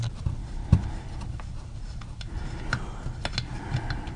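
Light metal clicks and ticks from loosening the primary drain plug on a Harley-Davidson Twin Cam's primary case: one sharper click about a second in, then scattered faint ticks as the socket comes off and the plug is worked out by hand.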